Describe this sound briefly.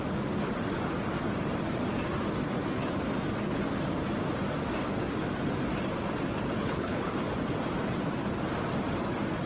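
Steady, dense mechanical din of a row of paper cup forming machines running together.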